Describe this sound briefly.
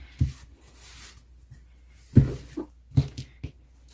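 Canned air hissing in short bursts through its thin extension straw to push alcohol ink across a resin surface.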